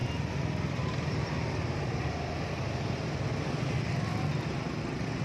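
Yamaha R15 single-cylinder engine running steadily at low speed in slow traffic, a low rumble picked up close to the exhaust from the rear plate holder. Other motorbike engines run around it.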